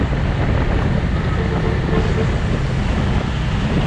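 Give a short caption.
Wind rushing over the microphone and road noise from a Bristol 250 Classic motorcycle cruising at steady speed in traffic, its engine running underneath as a steady low rumble.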